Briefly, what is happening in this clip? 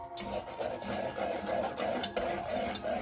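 Water pouring from a cup into a pot of rice flour and salt, splashing and clinking as a utensil stirs the mixture.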